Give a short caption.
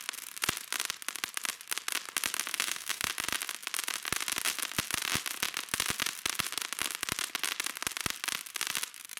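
Cutting Edge "Picture Perfect" ground fountain firework spraying.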